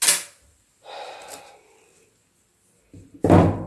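Canvas being handled on wooden support blocks: a sharp click just after the start, a soft rustle about a second in, and a louder thunk near the end.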